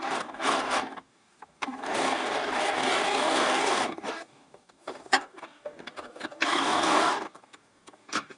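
Domestic sewing machine stitching a seam through cotton patchwork in stop-start runs: a couple of short bursts, then a steady run of about two seconds, then another short run, with small clicks in the pauses between.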